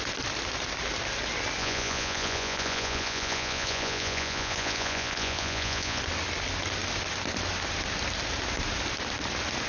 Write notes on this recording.
A constant rain is falling since this morning. All is wet everywhere. In the forest, birds are going to sleep, it's quite late now. The rain is falling on maple leaves. Water tricle everywhere.